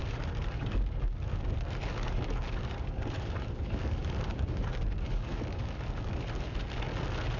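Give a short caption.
Steady low rumble of a Land Rover Freelander 2 driving at about 25–30 mph, heard from inside the cabin, with tyre noise from the wet road.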